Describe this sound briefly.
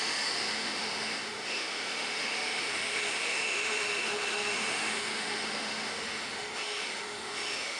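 1999 Kirby G5 upright vacuum cleaner running on carpet, its motor hum and airflow swelling and dipping as it is pushed back and forth.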